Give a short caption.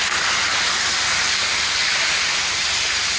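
Water dripping and trickling inside an old road tunnel: a steady rain-like hiss.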